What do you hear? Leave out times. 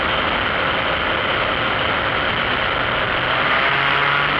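Wind noise buffeting a motorcycle-mounted camera at riding speed, with the motorcycle's engine running underneath.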